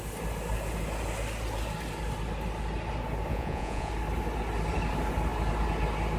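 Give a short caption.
Heavy diesel engine running steadily under a low rumble, with a faint steady high tone over it.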